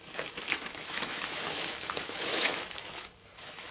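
A padded paper mailer and the plastic-wrapped contents inside it rustle as hands open the envelope and draw the contents out. The rustling comes in quick, irregular crackles, with a brief lull a little past three seconds in.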